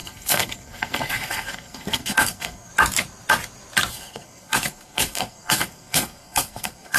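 Machete blade striking bamboo in a series of sharp knocks, about two a second, as the pole is split into strips.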